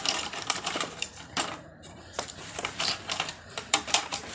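Clatter and rapid, irregular clicking of small hard objects being handled and rummaged through, with a loud knock at the start.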